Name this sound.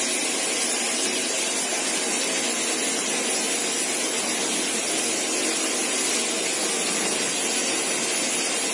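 hiss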